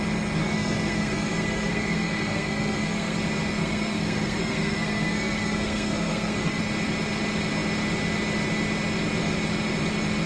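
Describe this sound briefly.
Steady aircraft engine drone heard from inside the aircraft's cabin, an even hum with constant tones that does not change.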